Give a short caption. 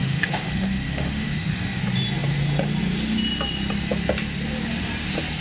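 Metal spoon stirring and scraping in a stainless steel bowl of soya chaap and cream sauce, with scattered clicks of the spoon against the bowl over a steady low hum.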